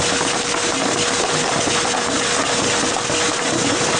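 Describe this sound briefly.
Container overcapping and labeling line running: continuous rattling and clattering of the overcapper and the plastic containers on the conveyor, over a steady machine hum.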